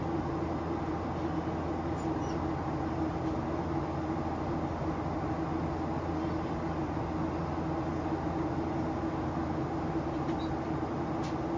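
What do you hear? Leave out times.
Steady cabin drone of a Boeing 737-800's CFM56-7B engines in flight, heard from the forward cabin: rushing air noise with a low hum of several steady tones that holds unchanged throughout.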